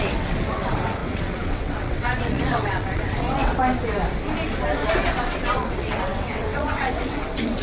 New Taipei City, Taiwan - SoundWalk